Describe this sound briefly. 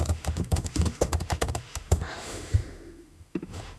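Typing on a computer keyboard: rapid key clicks in runs, broken by a couple of short pauses.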